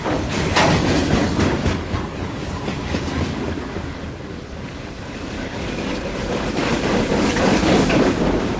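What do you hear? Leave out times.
Freight train passing at close range: the steady rumble of the cars rolling by, with the clickety-clack of wheels over rail joints.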